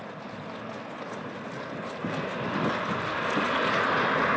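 Horse's hooves clip-clopping on a dirt track, with a motor vehicle passing on the road beside it that grows louder from about two seconds in.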